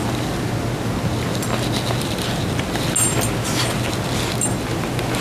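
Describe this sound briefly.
Puppy playing with plush toys on carpet: paws scuffling, the toy being shaken about, and a few light metallic clinks from its collar tag.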